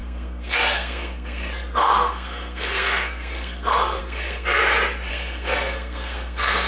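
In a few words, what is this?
breathing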